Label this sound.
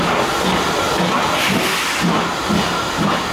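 steam train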